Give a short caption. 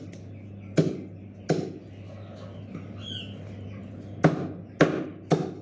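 Meat cleaver chopping raw chicken on a plastic cutting board.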